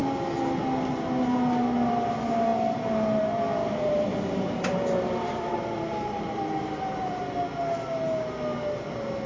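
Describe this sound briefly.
JR Central 373 series electric train braking into a station, heard from inside the car: the motor whine falls in pitch as several tones glide down together, over steady wheel and running noise.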